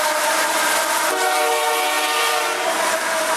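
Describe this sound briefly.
Freight train's diesel locomotive sounding its multi-chime air horn in repeated long blasts as it approaches and passes.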